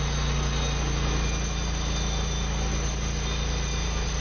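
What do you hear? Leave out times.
EZ Boardwalk portable band sawmill running steadily, its engine-driven band blade cutting lengthwise through a log as the saw head travels along the track.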